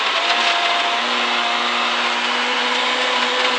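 Citroën C2 R2 Max rally car's 1.6-litre four-cylinder engine pulling steadily in fourth gear, heard from inside the cabin under a constant rush of tyre and road noise on snow. The engine's note holds a steady pitch, settling slightly lower about a second in.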